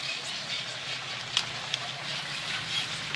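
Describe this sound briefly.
Isuzu Deca dump truck's diesel engine running as the truck drives past over rough ground: a steady low engine hum. A few sharp clicks or knocks come from the truck.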